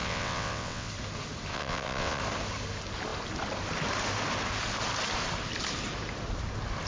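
Small waves washing onto a sandy beach, swelling a few times, with wind buffeting the microphone and a steady low hum underneath.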